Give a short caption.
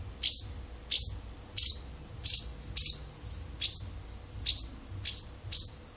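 White wagtail calling.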